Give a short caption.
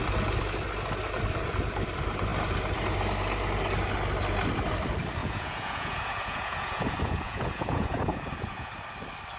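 Small crawler bulldozer's diesel engine running steadily.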